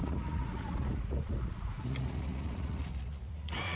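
Suzuki outboard motor on a small aluminum boat, idling with a steady low rumble. There is a single sharp knock about two seconds in, and a steady higher whine joins near the end.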